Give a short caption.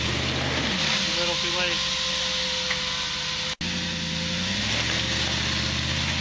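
Rock-crawling Jeep's engine revving in bursts under load as it climbs a steep rock ledge, easing back between pushes, with a steady whine running underneath.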